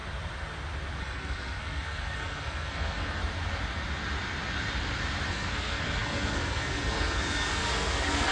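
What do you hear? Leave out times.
Antonov An-124 Ruslan's four Lotarev D-18T turbofan engines at takeoff power during the takeoff roll.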